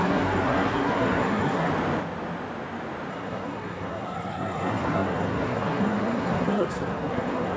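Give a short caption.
Steady car engine and road noise in a road tunnel, with a low hum running under it.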